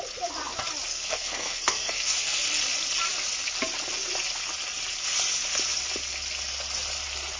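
Fish pieces frying in hot oil in a clay pot, a steady sizzle that swells twice, with the clicks and scrapes of a wooden spatula stirring and turning them against the clay.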